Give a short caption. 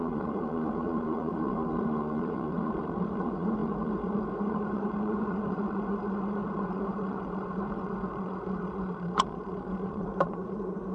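Steady rushing noise of riding, picked up by an action camera mounted on a moving bicycle.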